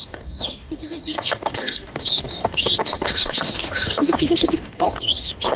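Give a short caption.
Chickens clucking.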